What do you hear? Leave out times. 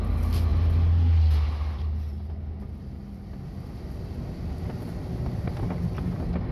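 An oncoming bulk-grain truck passes close by, heard from inside a moving truck's cab.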